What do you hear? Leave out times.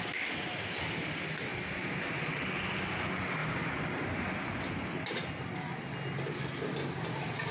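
Steady background din.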